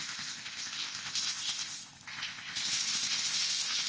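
Airsoft guns firing rapid full-auto bursts, a dense stream of sharp clicks that starts suddenly, eases about two seconds in, then comes back as a steadier, louder burst that cuts off at the end.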